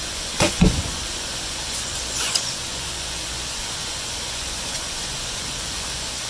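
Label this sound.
bow and arrow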